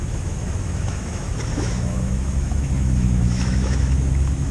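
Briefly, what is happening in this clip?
Wind rumbling on the microphone over open water.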